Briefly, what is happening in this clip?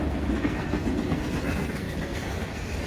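Double-stack intermodal freight train of container-laden well cars rolling past close by: a steady rumble of steel wheels on rail, with occasional sharp clacks as wheels cross rail joints.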